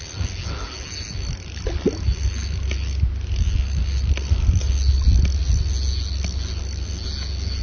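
Spinning reel being cranked, its gears and ratchet whirring and ticking softly, while a hooked sunfish is reeled in.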